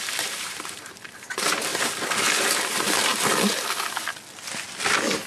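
Plastic bubble-wrap packaging rustling and crinkling as hands rummage in it, in uneven bursts that are busiest through the middle few seconds.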